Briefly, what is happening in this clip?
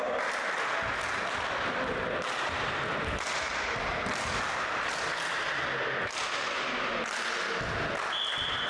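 Steady din of spectators in a sports hall, crossed by frequent short thumps and claps.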